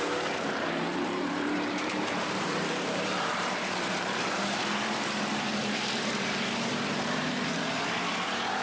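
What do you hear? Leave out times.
A pack of IMCA Hobby Stock cars racing on a dirt oval, their engines running hard with pitch rising and falling through the turns.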